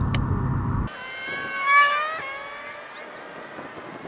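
Baitcasting reel spool whining during a cast: a buzzing whine that rises in pitch as the spool spins up, peaks about two seconds in, then falls and stops suddenly. It is preceded by about a second of low rumbling handling noise.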